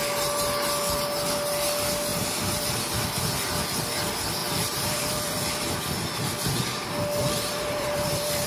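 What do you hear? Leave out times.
Kärcher carpet-cleaning vacuum running with a steady whine, its nozzle rubbing and scrubbing across the carpet.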